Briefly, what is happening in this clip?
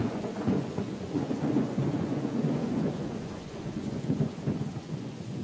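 Long rolling thunder rumbling after a nearby lightning flash, swelling and churning irregularly.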